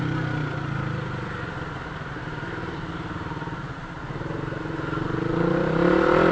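Motorbike engine heard from the rider's helmet while creeping through traffic: it eases off and runs quietly, then the engine note rises again near the end as the bike picks up speed.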